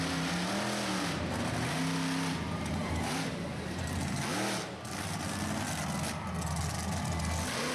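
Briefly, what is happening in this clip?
Monster truck engine revving hard again and again, its pitch rising and falling as the truck drives.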